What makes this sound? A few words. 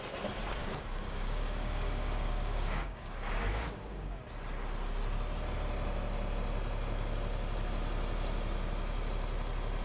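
truck engine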